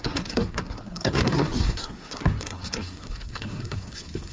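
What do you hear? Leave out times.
Irregular knocks, clatter and rattles of a landing net and a freshly caught fish being handled on a fibreglass boat deck, over a steady low rumble.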